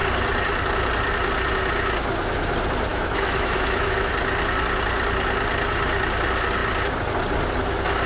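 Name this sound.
truck engine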